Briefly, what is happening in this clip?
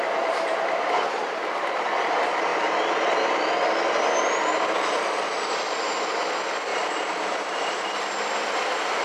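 Interior ride noise of a MAN NG 313 articulated city bus: steady running noise with a constant whine and a few sharp rattles or knocks.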